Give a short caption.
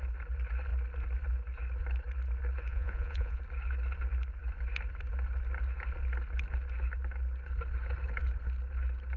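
Mountain bike rolling fast over a wet, stony gravel track: a loud, steady low rumble of wind and vibration on the action camera's microphone, with the crunch of tyres on gravel and frequent small rattling clicks throughout.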